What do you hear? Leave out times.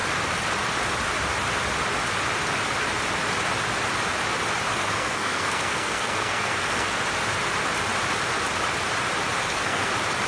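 Steady, even rainfall, heard from under a roof.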